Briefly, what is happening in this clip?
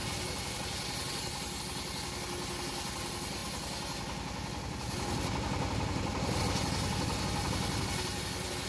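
Homemade bandsaw sawmill running, its band blade cutting lengthwise through teak boards over the steady drone of the mill's engine. The sound shifts briefly several times as one cut ends and the next board is fed in.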